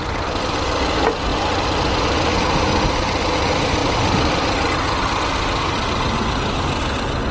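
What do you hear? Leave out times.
Ford Focus ST's 2.0-litre EcoBoost turbo four-cylinder engine idling steadily with the hood open.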